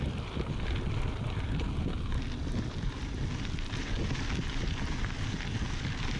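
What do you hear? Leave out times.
Wind buffeting the microphone on a mountain bike riding a gravel forest road, over a steady low rumble, with tyres crunching and the bike rattling as it rolls over the loose surface.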